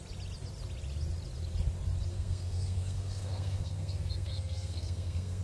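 Outdoor ambience: a steady low rumble with faint, quick bird chirps coming and going throughout.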